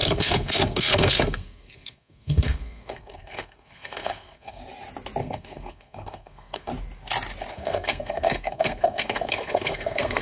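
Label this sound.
ratchet wrench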